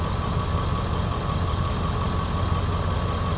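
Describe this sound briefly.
Vehicle engine idling steadily with a constant high whine over a low hum.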